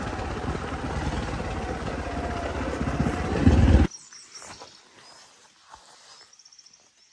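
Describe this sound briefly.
Motorcycle engine running on the move.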